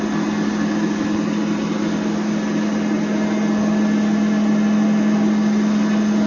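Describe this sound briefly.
Laresar Evol3 robot vacuum running, a steady motor hum and whir, with a few brief knocks scattered through.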